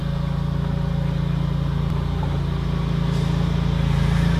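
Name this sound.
engine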